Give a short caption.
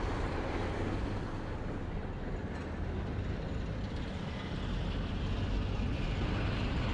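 A car being driven on the road: a steady low rumble of engine and road noise.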